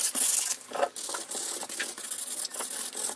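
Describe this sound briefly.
Hand sanding of a primed metal cover plate from a hand drill, wet with sprayed water.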